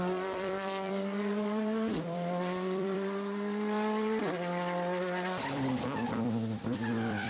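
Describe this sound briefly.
Rally cars at full throttle, one after another. The engine pitch climbs through the gears and drops sharply at each upshift.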